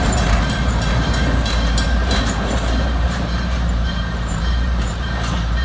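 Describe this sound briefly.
Train of open-air passenger cars pulled by a small Plymouth diesel locomotive rolling past and moving away. A steady low rumble with scattered clicks of steel wheels on the rails grows gradually fainter.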